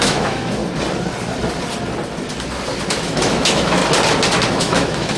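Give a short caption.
Heritage train carriage rolling slowly along the track.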